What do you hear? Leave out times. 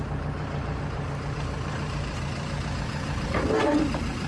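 Hino Dutro truck's engine idling with a steady low pulsing hum.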